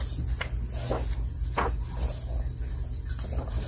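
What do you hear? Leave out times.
Thick paper pages of a paperback coloring book being turned and smoothed flat by hand: scattered soft rustles and taps over a steady low hum.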